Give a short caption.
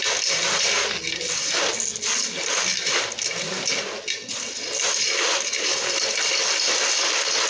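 Crunchy fried chivda mixture of sev, boondi, peanuts and cashews being tossed by hand in a stainless steel bowl to coat it with spices: a dry, irregular rustling crunch with many small clicks and ticks of the pieces against the steel.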